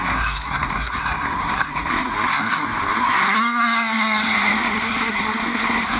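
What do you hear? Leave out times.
Onboard sound of an Enforcer Crackerbox RC boat's gas engine running hard.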